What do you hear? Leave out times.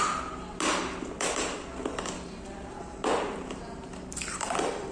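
Close-up biting and crunching of broken terracotta kulhad (clay cup) shards: about six sharp crunches, each trailing off, the first the loudest with a brief ring.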